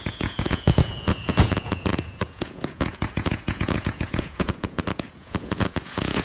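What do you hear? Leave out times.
Fireworks going off in rapid succession, a dense run of bangs and crackling pops.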